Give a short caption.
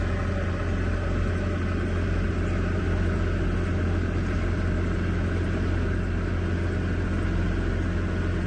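Diesel engine of a tracked tractor running steadily under load as it pulls a tillage implement through the soil, heard close up from the tractor, with a deep, constant drone.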